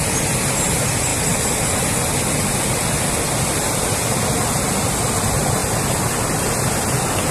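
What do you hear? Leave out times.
Rocky stream rushing over stones and a small cascade: a steady, unbroken rush of water.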